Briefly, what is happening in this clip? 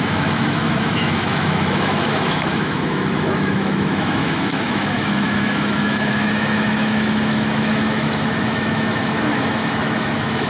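Steady low engine hum, like a motor vehicle or generator running, with a faint even noise over it and a few faint high chirps.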